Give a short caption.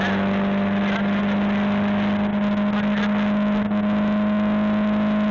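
Motorboat engine running steadily at cruising speed, its note holding an even pitch throughout.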